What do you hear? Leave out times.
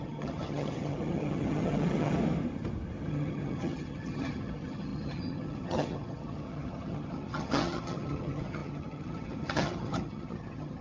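Autocar automated side-loader garbage truck's engine running as the truck rolls slowly up to the curb.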